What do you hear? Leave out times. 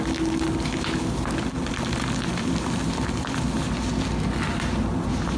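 Hands squeezing and crushing broken blocks of Westside Barbell gym chalk topped with cornstarch paste and glitter, giving irregular crisp crunches and crackles.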